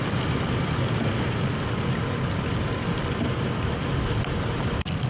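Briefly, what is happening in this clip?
Snowstorm wind.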